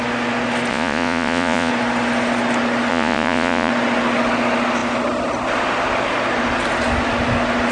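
Steady mechanical hum with one constant low tone, and a few low knocks near the end.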